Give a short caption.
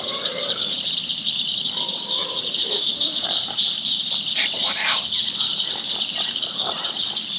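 Steady, high-pitched, fast-pulsing chorus of night insects such as crickets, with faint scattered lower sounds beneath it.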